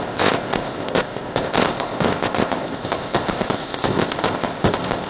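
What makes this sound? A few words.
fireworks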